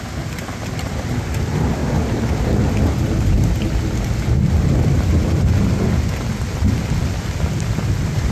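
Heavy rain falling steadily, with low rolling thunder through the middle.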